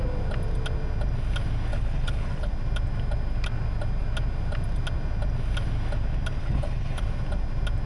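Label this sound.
ticking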